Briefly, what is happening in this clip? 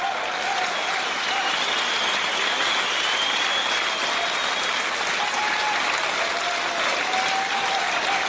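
Theatre audience applauding and cheering, with short shouts rising over a steady wash of clapping that builds slightly.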